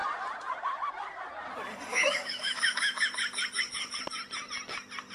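A man's exaggerated comic vocal outburst in quick, choppy pulses of about four a second, with no words, fading toward the end.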